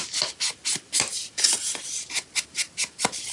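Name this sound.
glue stick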